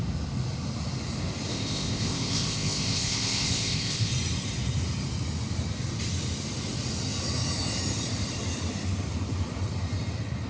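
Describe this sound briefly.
Double-stack intermodal train's loaded well cars rolling past close by: a loud, steady rumble of steel wheels on rail.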